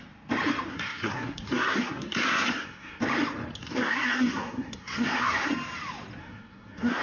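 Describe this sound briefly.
NeoDen N4 pick-and-place machine running, its head and gantry motors whirring in quick repeated bursts with short pauses between moves as it picks components from the feeders and trays and places them on the board.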